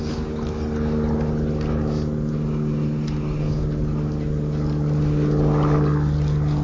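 A steady, low motor drone that holds one pitch, swelling a little about five and a half seconds in.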